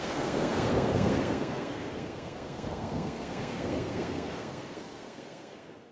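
Ocean surf: waves rushing and washing in, swelling about a second in and again around four seconds, then fading out near the end.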